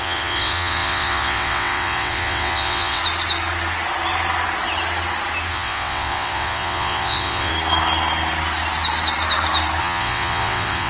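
Background songbirds calling and singing in short high notes, twice with a quick run of four notes, over a steady hum of road traffic noise.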